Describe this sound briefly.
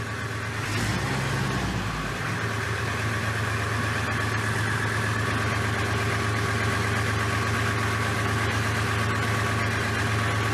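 Kubota M4900 tractor's diesel engine idling steadily.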